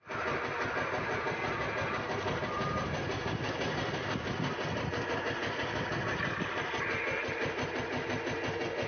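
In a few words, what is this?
boat engine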